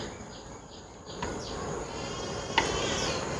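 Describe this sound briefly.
Chopsticks stirring raw blood pudding (tiết canh) mixture in a steel tray, with light clicks of the chopsticks against the metal.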